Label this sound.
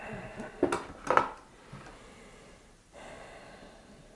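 clicks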